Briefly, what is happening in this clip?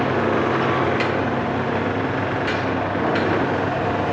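Caterpillar 336 hydraulic excavator's diesel engine running under working load, rising and easing in pitch as the boom digs and swings, with a few sharp clanks.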